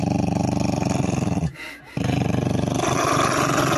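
A Maltese growling at length. The growl breaks off briefly a little before halfway, then starts again. It is a warning growl: the dog is guarding its plush toy bone from a reaching hand.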